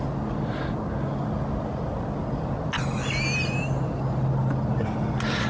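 A steady low mechanical hum, with a sharp click about halfway through followed by a brief wavering high squeak.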